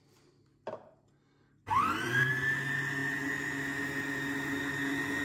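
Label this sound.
stand mixer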